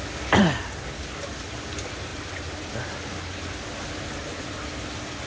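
Water sloshing and splashing as a hand stirs a crowd of koi in a plastic basin. About half a second in there is one short, loud sound that falls quickly in pitch.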